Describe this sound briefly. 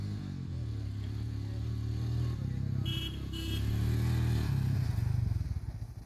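Royal Enfield Himalayan's single-cylinder engine revving as the motorcycle is ridden hard across a dirt field, its pitch rising and falling with the throttle.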